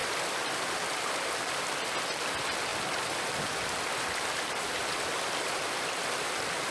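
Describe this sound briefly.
Shallow stream rushing over rocks and around stone stepping stones: a steady rush of water.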